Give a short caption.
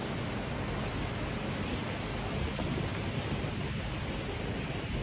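Steady rush of wind on the microphone and churning wake water behind a moving cruise boat, with a heavy low rumble.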